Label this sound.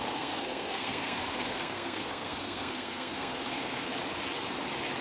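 rug washing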